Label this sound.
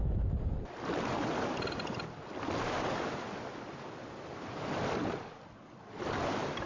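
ocean waves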